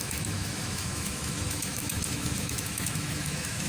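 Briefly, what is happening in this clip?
N gauge model train running on sectional track, wheels making quick, irregular light clicks over the rail joints over a faint steady hum.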